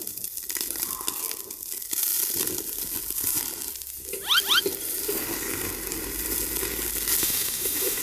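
Thick beef ribs sizzling on a charcoal grill grate, with fat crackling steadily. A short rising squeak comes about halfway through as tongs turn the meat.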